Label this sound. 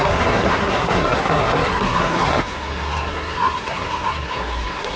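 rain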